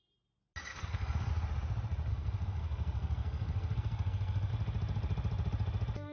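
Yamaha R15M's 155 cc single-cylinder engine running at a steady idle through its exhaust, a loud, even run of quick exhaust pulses. It starts sharply about half a second in and stops shortly before the end.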